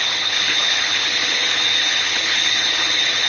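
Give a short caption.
Small DC motor spinning fast with a steady, high-pitched whine, fed through a single-wire resonant power link tuned to its resonance peak.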